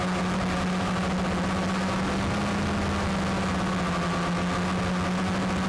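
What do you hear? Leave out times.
Multirotor drone's motors and propellers giving a loud, steady buzzing hum close to the camera. The pitch wavers up and down briefly several times.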